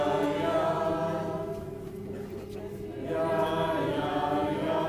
cologne, filmhaus, filmhaus choir
first performance of the cologne based filmhaus choir conducted by guido preuss - here with involved audience humm walk - recording 03
soundmap nrw - social ambiences and topographic field recordings
Deutschland, European Union